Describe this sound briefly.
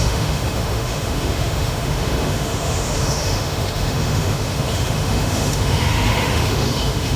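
Wild songbirds singing and calling in woodland: short high chirps and trills scattered throughout.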